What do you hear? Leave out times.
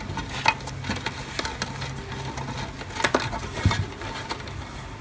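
Gloved hands handling cables and parts inside a wooden motor box: scattered light clicks and taps with soft rustling, over a faint steady low hum.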